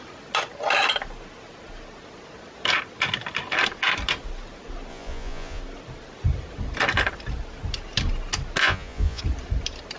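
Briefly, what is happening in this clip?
Clicks, taps and knocks of a DJI Mavic Air 2's plastic body parts being handled and fitted together, coming at irregular intervals with a few louder knocks.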